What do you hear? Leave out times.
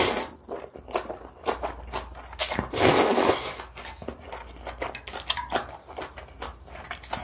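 A person slurping spicy instant ramen noodles in a series of short, loud slurps, with quieter chewing between them.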